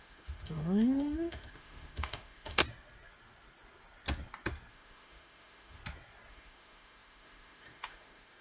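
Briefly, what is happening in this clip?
Computer keyboard being typed on: scattered single key clicks as a short chat message is typed.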